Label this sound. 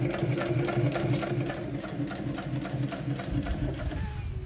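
sewing machine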